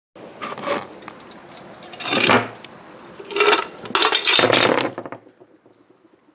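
Hard clattering and clinking in four loud bursts over about four seconds, from a liquid-nitrogen-frozen hockey puck that has shattered into pieces under a dropped weight.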